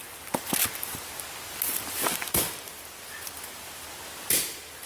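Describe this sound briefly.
Split firewood being handled: scattered sharp knocks of pieces striking one another.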